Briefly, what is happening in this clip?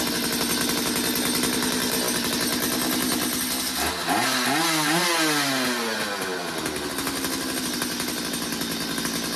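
Stihl 023 C two-stroke chainsaw engine catching on the starter pull.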